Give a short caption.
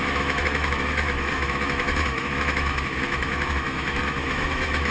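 Dirt bike engine running as the bike rides along a trail.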